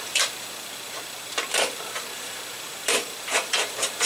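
Light metallic clicks and taps of hands fitting the Amiga 1000's sheet-metal top shield into place: a few single clicks about a second apart, the sharpest about three seconds in, then a quick run of small clicks near the end.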